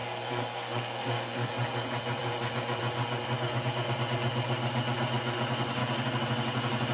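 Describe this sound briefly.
Lionel O-gauge model train running on its track: the locomotives' motors give a steady electric hum and whine, and the wheels rumble as the string of hopper cars rolls past.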